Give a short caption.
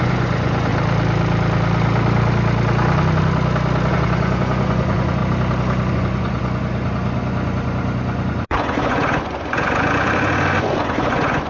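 Tractor engine running at a steady idle with an even low chug.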